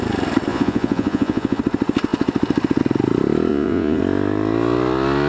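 Bullit Hero 125's single-cylinder engine dropping to low revs and chugging with a rapid, even pulse, then revving up steadily from about three and a half seconds in as the bike pulls away.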